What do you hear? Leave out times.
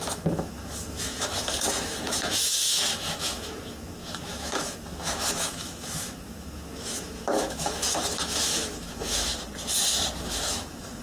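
Sheets of origami paper being folded and creased by hand: faint scattered crisp rustles, scrapes and taps, with a few longer high swishes of paper sliding.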